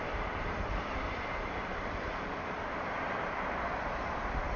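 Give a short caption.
Outdoor wind noise on the microphone.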